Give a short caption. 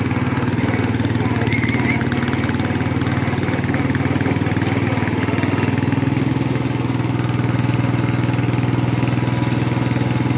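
1967 Sears Custom 6 garden tractor's engine running steadily while the tractor drives in gear across grass. The engine note shifts in pitch a few times.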